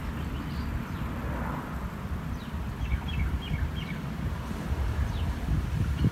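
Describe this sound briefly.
Outdoor ambience: scattered short bird chirps over a steady low rumble.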